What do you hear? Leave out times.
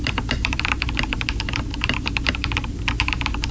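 Continuous, rapid typing on a Rama Works Kara mechanical keyboard with KTT Peach linear switches and C3 stabilizers, both lubed with Krytox 205g0, and PBT keycaps, built with no case dampener: a dense, steady stream of keystroke clacks. Viewers found the sound a little hollow.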